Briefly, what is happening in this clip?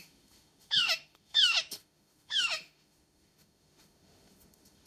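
Alexandrine parakeet calling in short bursts of sharp whistles and squawks.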